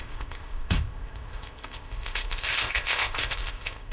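Pokémon trading cards being flicked through by hand: one sharp snap about a second in, then a quick run of crisp card-on-card clicks and rustles near the end.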